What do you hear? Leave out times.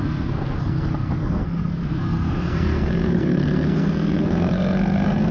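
Motorcycle engine under way, its pitch climbing and dropping again and again as the rider accelerates, shifts and backs off.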